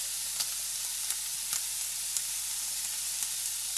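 Stir-fry vegetables and haloumi sizzling steadily in a frying pan on low heat, with small scattered crackles and pops.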